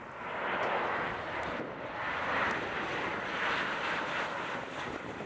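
Jet noise from a Boeing 737-800's CFM56-7B turbofan engines as the airliner passes close on landing approach with gear and flaps down. The noise swells about half a second in and eases a little near the end.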